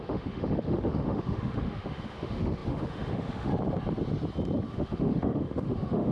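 Wind buffeting the camera's microphone: a low rumble that rises and falls unevenly.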